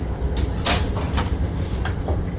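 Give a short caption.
Shop room tone.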